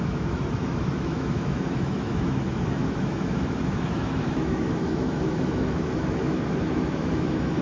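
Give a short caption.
Bombardier Q400's turboprop engines and propellers running, heard from inside the cabin while the plane moves on the ground.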